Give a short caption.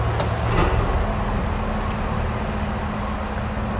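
Paper brochure pages being handled and turned, a few short papery swishes, over a steady low rumble.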